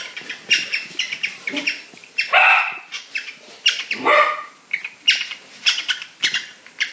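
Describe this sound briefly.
A pair of cockatiels calling while mating.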